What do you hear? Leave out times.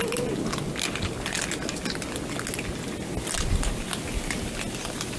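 A group of cats eating dry kibble off a wooden deck: scattered small crunches and clicks.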